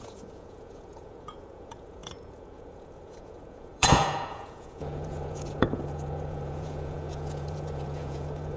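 Light metal clicks as brake pads with steel spring clips are worked into a brake caliper, then a loud sharp metallic clack about halfway through that rings briefly as a part snaps or is set into place. A second click follows, over a steady low hum.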